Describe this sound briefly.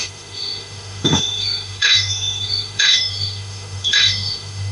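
A pickaxe striking stone.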